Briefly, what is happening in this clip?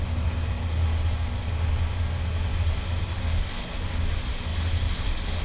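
Jet ski engine running at speed with rushing water spray and wind noise.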